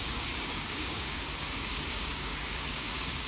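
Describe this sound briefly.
WashTec SoftCare² Pro rollover car wash spraying active foam and wheel cleaner through its WheelFlash wheel nozzles: a steady hiss of spray over a low rumble.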